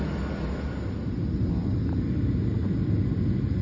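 Steady low rumble and air noise inside a parked airliner's cabin at the gate.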